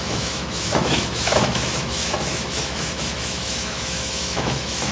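Eraser wiping a whiteboard in repeated rubbing strokes.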